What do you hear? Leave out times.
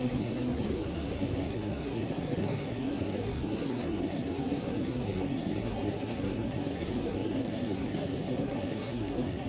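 A car driving slowly, heard from inside the cabin: a steady rumble from the engine and tyres.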